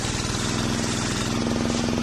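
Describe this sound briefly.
Homemade table circular saw running steadily while ripping old waru (sea hibiscus) timber into boards. There are four long cutting passes, each a loud hissing rasp over the saw's steady hum, and the blade spins free in the short gaps between them.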